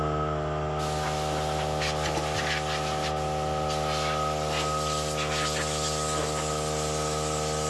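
An air compressor running steadily, joined from about a second in by a hiss of compressed air from an air-hose blow gun, blowing dust off a rusty steel tractor seat pan.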